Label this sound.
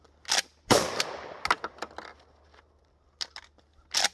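shotgun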